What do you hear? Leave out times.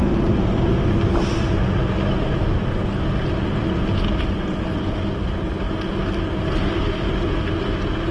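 Steady low rumble of riding a Dahon Mu D10 folding bicycle: wind buffeting the camera microphone and the tyres rolling on the bike lane.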